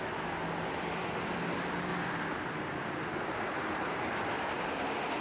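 Steady city street traffic noise, a continuous wash of passing vehicles that grows louder near the end.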